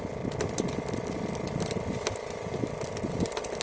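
A boat's engine idling steadily, with irregular low thumps and sharp clicks over the hum.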